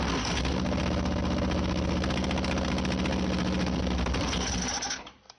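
Honda VTX 1300 V-twin engine turned over by its starter, catching on starting fluid and running loudly for about five seconds before dying away near the end. It won't keep running because the carburetor is still dry of fuel.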